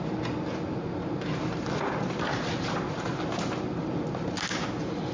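A page of a picture book being turned by hand: a few short papery rustles and flicks, the sharpest a little before the end, over quiet room tone.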